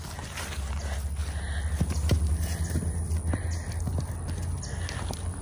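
Hoofbeats of a Clydesdale foal running on sandy, grassy ground: a few scattered thuds, the clearest a little past one and a half seconds in, over a steady low rumble.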